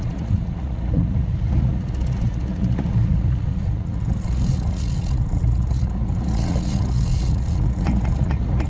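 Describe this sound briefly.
Small outboard motor running steadily as an inflatable boat moves over choppy water, with stretches of hiss from wind and water coming and going.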